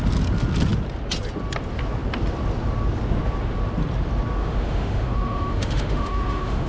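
Wind buffeting the microphone in a steady low rumble, with a few sharp clicks of handling. From about two seconds in, a faint high beep repeats about every two-thirds of a second.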